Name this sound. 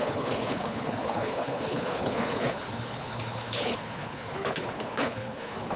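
blowtorch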